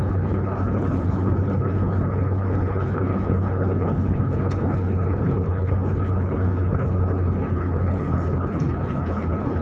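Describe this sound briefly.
Car engine and road noise heard inside the cabin while driving slowly: a steady, unbroken low drone with a faint constant whine above it.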